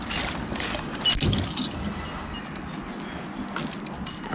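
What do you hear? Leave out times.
Fishing line snapping under the rod's pull as a snagged lure is broken off.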